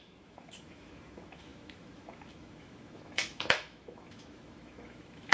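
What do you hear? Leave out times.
Thin plastic water bottles crackling and popping as they are squeezed and drunk from: about a dozen sharp, irregular cracks, some in quick pairs.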